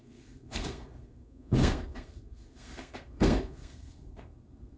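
Two loud bangs on a plywood wall, about two seconds apart, after a couple of lighter knocks.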